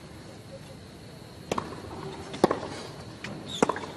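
A tennis ball bounced on a hard court by the server before her serve: a few sharp taps about a second apart over the quiet hush of a stadium crowd.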